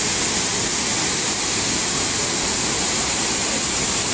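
Waterfall pouring into a rock pool: a steady, unbroken rush of falling water with a strong hiss.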